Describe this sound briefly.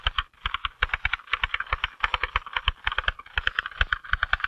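Manual typewriter being typed on fast.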